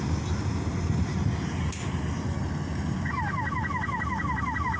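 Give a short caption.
Sunshine 1100 combine harvester running steadily under load as it cuts and threshes wheat: a loud, continuous machine noise.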